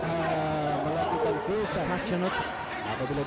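A man speaking: match commentary.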